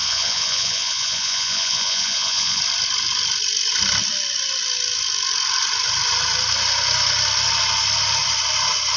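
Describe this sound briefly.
Fiat 480 tractor's three-cylinder diesel engine running steadily under load as it pulls a seed drill through tilled soil.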